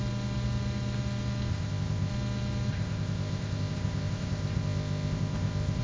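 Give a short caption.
Steady electrical mains hum with hiss: a low buzz with many even overtones picked up by the recording setup.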